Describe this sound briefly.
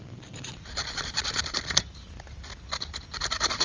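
Hacksaw cutting through plastic PVC pipe.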